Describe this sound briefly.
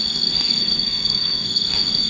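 A steady high-pitched whine of two even tones that never changes, over a low, even background noise.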